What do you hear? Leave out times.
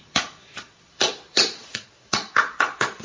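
A running tap shuts off.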